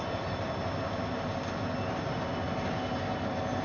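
Diesel locomotive's engine running with a steady, unchanging drone.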